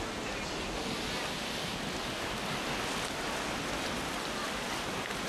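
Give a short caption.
Rushing water from a speeding center-console boat's wake and spray, with wind on the microphone.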